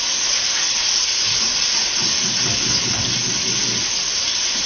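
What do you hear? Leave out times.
Flour-coated chicken strips deep-frying in hot oil in a frying pan: a steady, even hissing sizzle.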